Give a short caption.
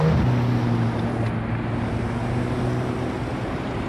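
High-performance car engine accelerating away in traffic.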